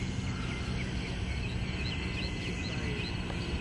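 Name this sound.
RC airplane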